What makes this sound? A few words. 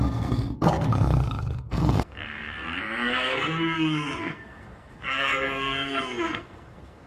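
animal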